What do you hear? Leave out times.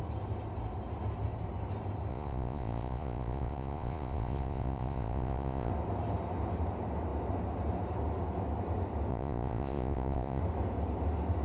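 Nagano Electric Railway 3500-series electric train running, heard from inside the car, with a few clicks from the wheels over rail joints.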